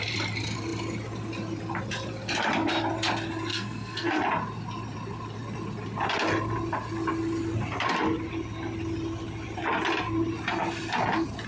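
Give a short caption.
A JCB 3DX backhoe loader's diesel engine running steadily while its backhoe bucket digs into dry, lumpy soil. The bucket and arm give repeated clanks and scraping knocks at irregular intervals.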